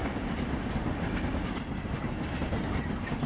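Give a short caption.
A freight train hauled by a Bombardier Traxx E186 electric locomotive passes close by. Its long string of loaded container flat wagons rolls past with a steady clickety-clack of wheels over the rail joints.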